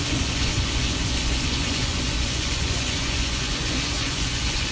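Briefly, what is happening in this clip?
Simulated thunderstorm.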